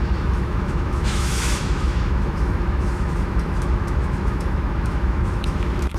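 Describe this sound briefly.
BNSF GE diesel-electric locomotives running with a steady low rumble and hum.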